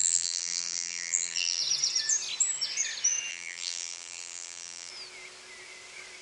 Grauwe Broedersstraat, Diksmuide, Belgium - Birds In The Fields
Recorded onto a Marantz PMD661 with a stereo pair of DPA 4060s
9 May 2017